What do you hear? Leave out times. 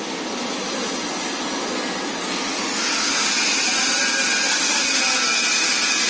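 Mobile inclined belt conveyor running under power: a steady mechanical whine and hum from its drive.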